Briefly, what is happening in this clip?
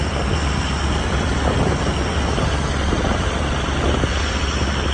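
Allis-Chalmers 7030 tractor's diesel engine running steadily under load while it pulls a John Deere 566 round baler through the windrows, a constant low rumble.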